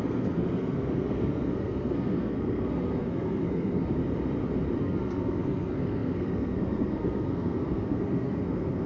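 Steady low roar of an airliner cabin in flight, engine and airflow noise with no breaks.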